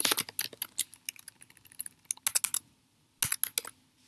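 Typing on a computer keyboard: irregular keystrokes, a quick run at the start, then sparse taps and two short clusters of keys in the second half.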